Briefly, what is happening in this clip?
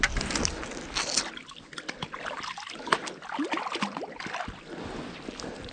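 Small metal bits on a magnet-fishing magnet being handled and picked off: scattered clicks, scrapes and rustling.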